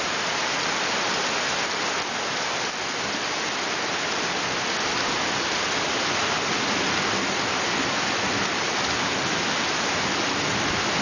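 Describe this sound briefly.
Heavy tropical downpour: a steady, dense hiss of rain pouring onto waterlogged ground and the palm-thatch roof.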